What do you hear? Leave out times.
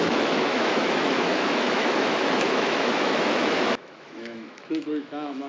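Creek water rushing over rocks, a steady noise that jumps up and down in level several times where the clips change.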